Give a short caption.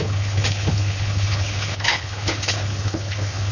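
Chopped onions sizzling as they fry in hot ghee, stirred with a spatula that scrapes and taps against the pan now and then. A steady low hum runs underneath.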